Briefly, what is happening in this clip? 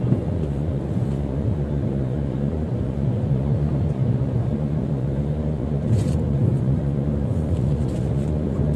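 Steady low rumble of a car's engine and road noise heard from inside the cabin, moving at a crawl in stop-and-go traffic, with a few faint ticks.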